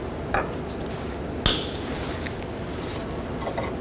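Side cutters snipping off the excess leg of a steel cotter pin at a tie rod end's castle nut: one sharp metallic snip about one and a half seconds in, with a fainter click before it and a few light ticks near the end.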